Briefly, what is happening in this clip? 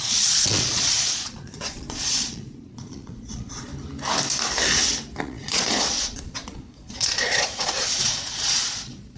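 A cardboard laptop carton being handled and opened by hand: irregular rasping scrapes and tearing of the packaging against the table.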